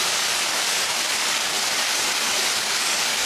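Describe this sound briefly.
Waterfall cascading down stepped rock ledges into a pool: a steady rush of falling water.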